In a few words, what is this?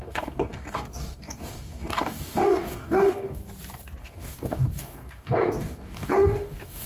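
deer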